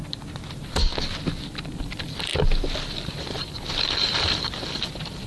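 Raccoon at the trail camera, handling and tugging at the moss-and-grass camouflage over it: light ticks and scrapes, two sharp knocks about a second and a half apart, then scratchy rustling.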